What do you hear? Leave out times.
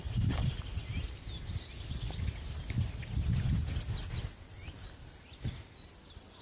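Outdoor ambience of wind buffeting the microphone in irregular low gusts.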